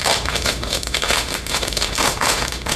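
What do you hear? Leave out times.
Foil Pokémon booster pack wrapper being torn open and crinkled.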